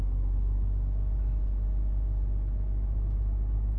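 Heavy goods lorry's diesel engine running steadily at low speed, heard from inside the cab as a deep, even drone.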